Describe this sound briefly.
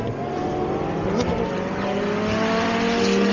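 Several race cars' engines running hard along a racetrack straight, their pitch slowly rising as they accelerate.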